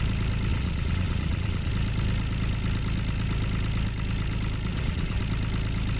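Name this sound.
tractor engine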